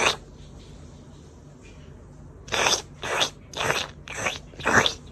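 White cat making a series of short, harsh mouth sounds: two at the very start, then five more, about two a second, from about two and a half seconds in.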